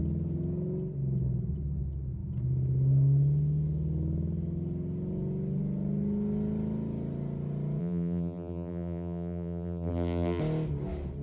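Car engine under hard acceleration heard from inside the cabin, its pitch climbing several times with brief drops between, as in pulling through the gears. A short loud rush of noise comes near the end.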